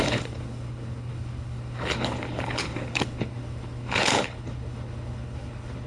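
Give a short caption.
Handling noise from a plastic toy train set: a few short rustles and sharp plastic clicks at irregular intervals, over a steady low hum.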